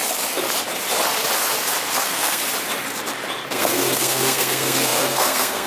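Dry fallen leaves rustling and crackling as they are poured out of a woven plastic sack onto a pile, with the sack itself rustling as it is shaken empty.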